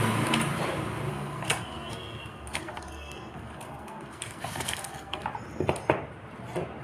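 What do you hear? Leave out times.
Clicks, knocks and rubbing of plastic and circuit board as a switch-mode power-supply board is worked out of its plastic case by hand.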